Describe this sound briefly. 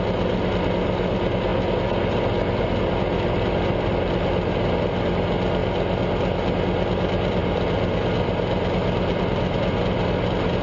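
Cabin noise of a Guimbal Cabri G2 helicopter in flight: its four-cylinder Lycoming piston engine and rotors running steadily, with a fast low beat, heard from inside the cockpit during the approach to a low hover over grass.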